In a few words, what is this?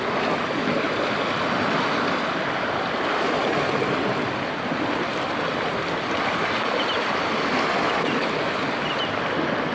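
waves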